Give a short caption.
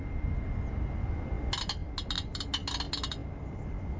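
Metallic clicking and clinking from an outdoor waist-twister exercise machine as its rotating foot plate swivels back and forth under a person's weight.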